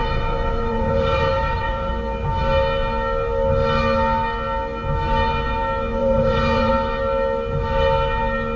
Recorded with a Tascam DR-700 in a Church S. Giovanni, APM PLAY IN workshop 2016. First Day
Saluzzo CN, Italy, 27 October, 18:00